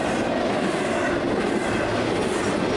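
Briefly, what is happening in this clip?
Intermodal freight train cars, double-stack containers and trailers on flatcars, rolling past at speed: a loud, steady rush and rumble of steel wheels on rail with a regular clickety-clack as the wheels cross rail joints.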